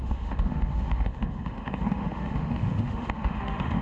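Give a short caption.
Miniature steam railway train running along its track: a steady rumble and clatter of wheels on rails, with wind buffeting the microphone.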